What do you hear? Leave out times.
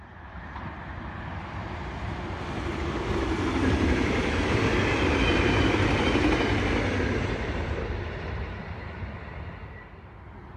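An electric-locomotive-hauled intercity train passes at speed.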